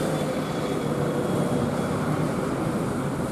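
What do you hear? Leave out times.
City buses' engines and tyres as they drive past close by: a double-decker pulling away.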